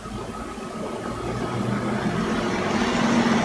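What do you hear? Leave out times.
A motor vehicle passing in the street, heard through an open front door.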